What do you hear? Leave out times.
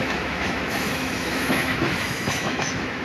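Train wheels running on rails, heard from an open window of a moving passenger train: a steady clatter over the track and points, with thin high wheel squeal on the curves.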